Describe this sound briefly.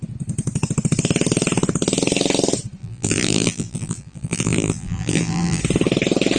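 Suzuki Mega Carry pickup's engine revving hard under load as the loaded truck labours through deep mud.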